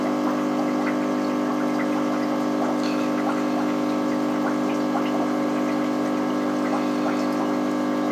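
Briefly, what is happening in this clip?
Aquarium pump humming steadily, with a faint crackle of water and small ticks over it.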